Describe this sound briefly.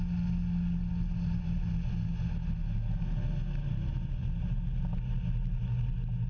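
A vehicle's engine running steadily while under way, heard on board with tyre and wind noise.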